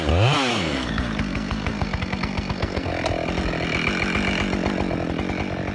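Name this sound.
chainsaw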